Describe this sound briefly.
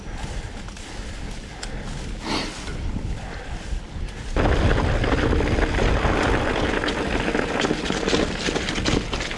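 Mountain bike riding noise picked up by a handlebar camera: knobby tyres rolling on a dirt trail, with frequent small rattles and knocks from the bike over bumps.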